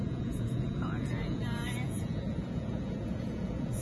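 Steady low rumble of a car's engine and road noise heard from inside the cabin, with faint voices in the background.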